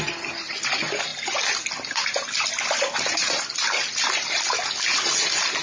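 Water splashing irregularly in a small inflatable paddling pool as children slap and kick at it, with water running in from a garden hose.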